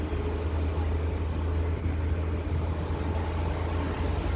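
Steady road noise inside a car's cabin on a freeway: a constant low rumble from the tyres and engine with an even hiss over it.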